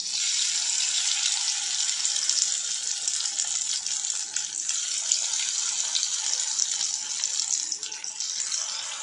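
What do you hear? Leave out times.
Batter-coated baby potatoes deep-frying in hot oil in a kadai.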